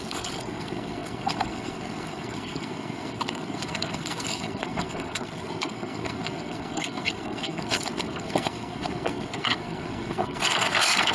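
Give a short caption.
Scattered clicks and knocks of steel bar clamps and C-clamps being set and tightened against a grand piano's wooden rim for gluing.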